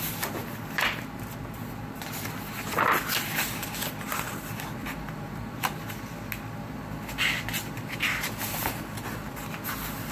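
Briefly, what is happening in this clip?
Paper pages of a hardcover coloring journal turned and handled by hand: scattered rustles and flicks.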